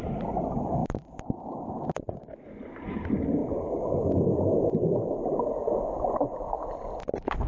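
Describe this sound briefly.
Muffled underwater gurgling and churning of pool water, picked up by a GoPro that has sunk below the surface, with a few sharp clicks.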